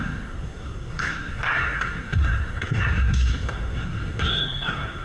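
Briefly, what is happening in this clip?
Volleyball rally.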